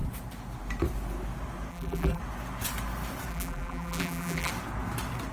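Hard objects being handled and set down: a few light clicks, then one sharp knock about two seconds in, and small taps after it.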